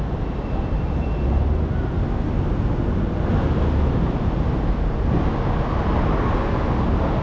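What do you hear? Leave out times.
Steady road and traffic noise from a car driving through city streets: a low rumble of engine and tyres.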